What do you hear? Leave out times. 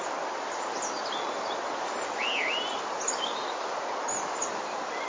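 Small birds chirping and calling in short, scattered high notes over a steady background rush.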